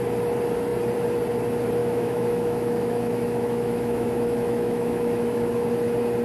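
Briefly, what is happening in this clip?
Steady machinery drone of a ship's refrigeration plant room: a constant even rush with a clear mid-pitched hum and a weaker lower hum beneath it, unchanging throughout.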